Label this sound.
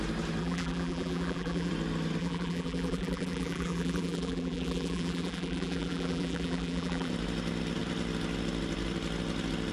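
motorcycle engine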